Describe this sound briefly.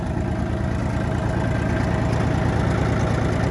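Diesel engine of a 20 hp Iseki 205 compact tractor idling steadily.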